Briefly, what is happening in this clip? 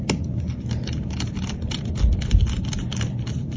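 Precision screwdriver turning a tiny screw into a laptop's M.2 NVMe drive mount, a replacement for a missing screw: a run of faint, irregular small clicks and ticks as the bit works, with a couple of soft low bumps.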